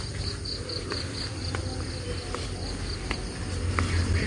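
Insect chirping in a fast, even pulsing trill, with a few faint clicks scattered through it and a low rumble coming in near the end.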